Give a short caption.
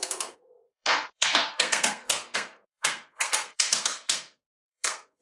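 Magnetic balls clicking and snapping together in quick rattling bursts, one after another, with brief silences between.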